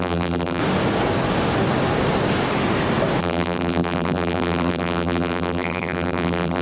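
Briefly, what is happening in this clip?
Magnesium wire treatment station working on a ladle of molten iron for ductile iron.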